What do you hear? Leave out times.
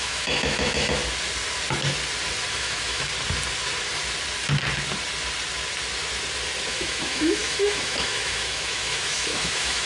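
Meatballs and vegetables sizzling as they brown in the pot of a Krups Cook4Me multicooker.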